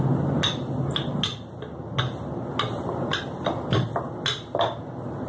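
Wooden rolling pin clacking against a marble rolling board as paratha dough is rolled out: many sharp, irregular knocks, about three a second, over a faint rolling rumble.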